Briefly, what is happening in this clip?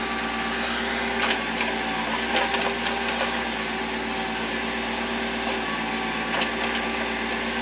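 Kubota tractor-loader-backhoe's diesel engine running steadily while its backhoe bucket digs, with occasional clanks and scrapes of the bucket in the soil.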